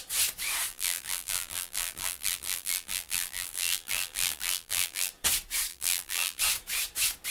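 Wide bristle brush swept back and forth across a canvas wet with oil paint and liquid white, a rhythmic rubbing of about four flat horizontal strokes a second.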